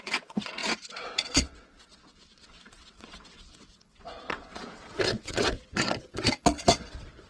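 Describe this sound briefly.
Metal wrenches clicking and clanking against threaded brass plumbing fittings while the fittings are worked and tightened together, in runs of quick sharp clicks broken by short pauses.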